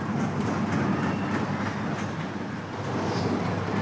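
A steady low mechanical rumble with a faint rattle running under it.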